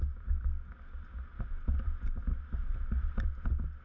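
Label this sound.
wind noise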